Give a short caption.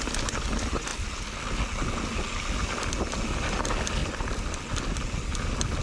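Mountain bike riding over a dirt forest trail: tyres rolling over dirt, leaves and small stones, the bike rattling with many short clicks over bumps, and wind buffeting the microphone.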